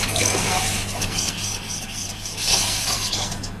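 Servo motors of an app-controlled Optimus Prime robot toy whirring and clicking as it moves its arms, with a run of quick repeated chirps, about five a second, in the middle.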